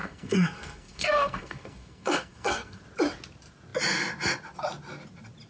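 A person's breathy gasps and whimpers: a string of short, falling vocal sounds, with a longer breathy exhale about four seconds in.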